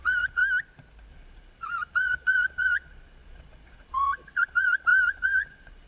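Turkey kee-kee calls: three runs of short, high whistled notes, each note rising in pitch, three to five notes to a run with pauses between.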